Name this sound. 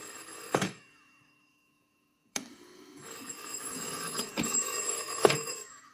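telephone bell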